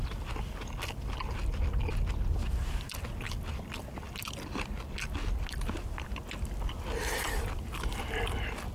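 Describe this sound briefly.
Close-miked chewing and mouth smacking of stir-fried Korean sundae (sausage) with glass noodles and vegetables, with many small wet clicks and an occasional chopstick tap.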